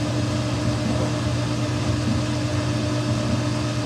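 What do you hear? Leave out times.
Samsung front-loading washing machine running with a steady motor hum, and a tone that rises slowly in pitch as the drum turns.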